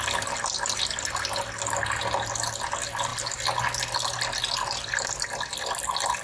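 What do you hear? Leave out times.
Water trickling and splashing steadily from small pipe spouts into the stacked basins of a tabletop cascade fountain.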